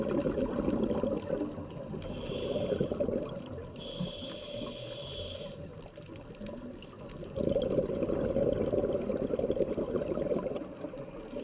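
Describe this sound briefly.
Scuba diver breathing through a regulator underwater.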